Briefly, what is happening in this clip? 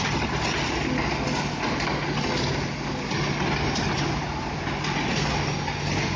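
Diesel engine of a Hino Ranger concrete mixer truck running steadily while the drum turns and discharges concrete down the chute, with a constant rattling clatter.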